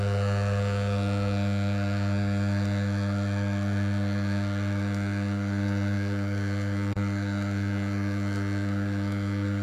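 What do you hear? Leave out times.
Rewound microwave oven transformer humming steadily with a buzzing edge while its secondary is dead-shorted through jumper clamps, drawing around 480 amps.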